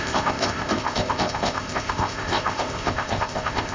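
A coin scraping the latex coating off a scratch-off lottery ticket in quick, even back-and-forth strokes, quiet and steady.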